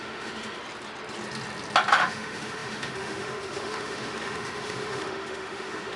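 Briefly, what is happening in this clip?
Tap water running into a stainless steel sink while dishes are washed by hand, with clinks of crockery.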